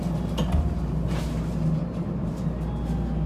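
Steady low hum inside a stationary shinkansen carriage, with a couple of light knocks about half a second in.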